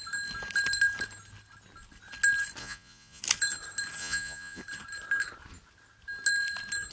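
Two billy goats fighting, with a bell-like ringing that comes and goes as they move and a few sharp knocks, the clearest about three and a half seconds in.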